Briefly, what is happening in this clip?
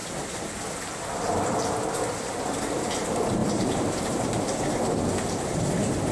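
Steady rain falling, with scattered drips and spatters.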